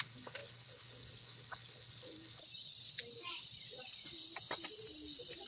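Steady high-pitched drone of insects such as crickets or cicadas, with a few scattered light clicks and taps.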